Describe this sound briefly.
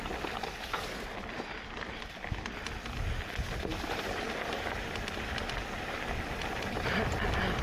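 Mountain bike rolling fast down a dirt trail: a steady crackle and rattle of tyres over loose ground and the bike's frame, with a low rumble and scattered small knocks.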